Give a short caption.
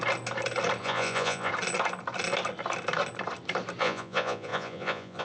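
Steel hex bolt and flat washer clicking and clinking against the pillow block housing foot as the bolt is spun in by hand and loosely tightened.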